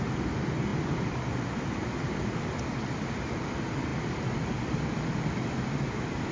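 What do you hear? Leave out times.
Steady rush of river water running over rocky shoals.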